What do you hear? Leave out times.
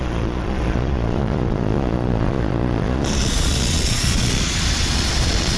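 Peterbilt 378 dump truck's diesel engine idling steadily.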